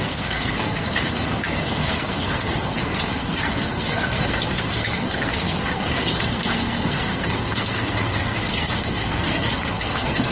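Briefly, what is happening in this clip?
Steady, even rush of running water with faint scattered ticks.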